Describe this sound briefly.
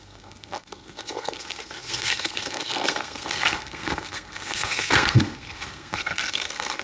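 A parcel's packaging being torn open and crumpled by hand.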